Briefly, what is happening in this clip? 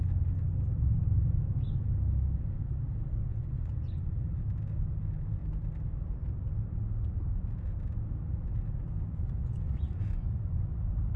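A small 12 mm wrench clicking and tapping on metal as a very tight bolt on an engine's coolant connecting pipe is worked loose.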